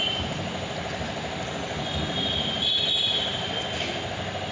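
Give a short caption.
A crow cawing in the background.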